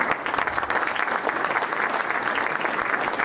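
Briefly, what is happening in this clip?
Audience applauding: dense, steady clapping from a packed hall of people that breaks out suddenly.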